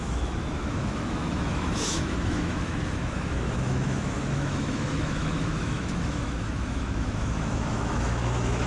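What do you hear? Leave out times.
City road traffic.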